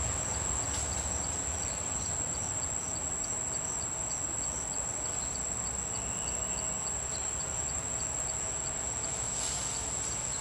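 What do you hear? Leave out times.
Insects calling: a steady high-pitched shrill that holds unbroken throughout, with a fainter pulsing trill beneath it. A few short high chirps come and go.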